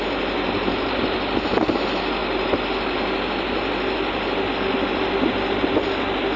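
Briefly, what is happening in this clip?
A moving vehicle heard from inside: a steady engine drone and road noise, with a few short knocks and rattles from bumps in the road.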